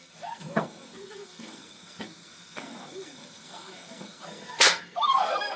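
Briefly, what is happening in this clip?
A lump of sodium fizzing on water in a glass beaker as it gives off hydrogen, with a couple of small pops.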